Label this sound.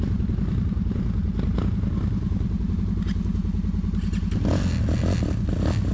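motorcycle engine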